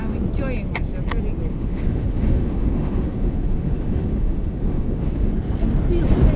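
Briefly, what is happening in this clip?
Wind buffeting the microphone of a camera carried in flight under a tandem paraglider.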